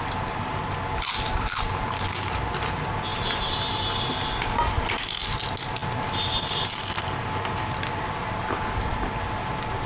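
Crisp fried papad crackling as it is broken and crumbled by hand, in two bursts: a short one about a second in and a longer one from about five to seven seconds.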